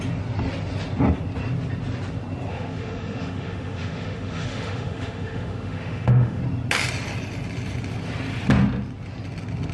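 A heavy pot handled and set down on a glass-top hob: two loud knocks, about six and eight and a half seconds in, with a short hiss just after the first, over a steady low hum.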